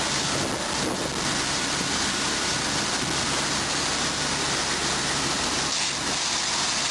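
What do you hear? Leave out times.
Large vehicle engine running steadily, a constant low hum under a loud, even rushing noise, typical of a fire engine idling and pumping at a fire scene.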